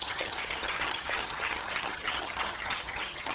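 A crowd applauding: many hands clapping in a dense, steady stream.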